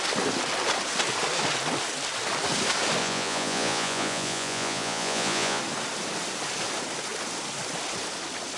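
Shallow river water splashing and sloshing steadily as elephants wade through it.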